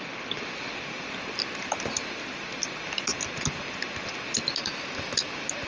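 Typing on a computer keyboard: sharp, irregular keystroke clicks that begin a little under one and a half seconds in and come a few a second.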